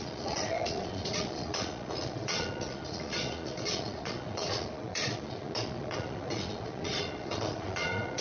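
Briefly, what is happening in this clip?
A metal spoon clinking and scraping against a metal pan as cashews and almonds are stirred while being dry-roasted.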